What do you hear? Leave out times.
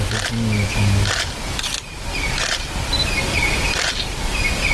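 DSLR camera shutters firing again and again, single clicks and short quick bursts at uneven intervals.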